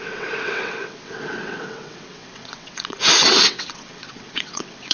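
A person sneezing once, a loud, short burst a little past halfway, after two faint breaths; a few faint clicks follow.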